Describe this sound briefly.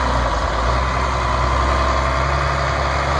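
Deutz-Fahr Agrotron 215 tractor's diesel engine, just started and running steadily.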